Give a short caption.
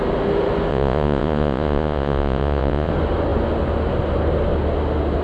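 Motorcycle engine running at road speed, heard with wind and road noise from the rider's seat.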